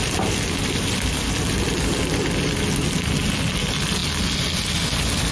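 Koofte meatballs and tomatoes sizzling in a hot frying pan. The sizzle grows into a louder hiss as water is poured into the pan from a mug. There is a single sharp knock about half a second in.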